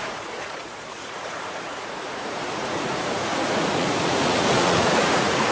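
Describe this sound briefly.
Sea surf breaking and washing up on a beach, rising and falling in slow swells.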